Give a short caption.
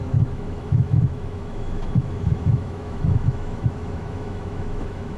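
Inside the cockpit of a taxiing Citation twin-jet.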